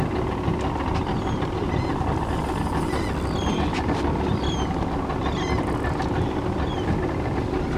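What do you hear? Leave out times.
A small fishing boat's motor runs steadily at trolling speed under wind and water noise, with faint short high chirps now and then.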